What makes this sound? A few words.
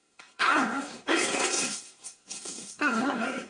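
dog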